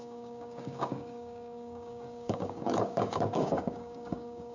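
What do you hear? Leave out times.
Hard plastic clicks, knocks and rattles in irregular clusters as a Volvo XC90 headlight assembly and its round bulb cover are handled and pushed back into place.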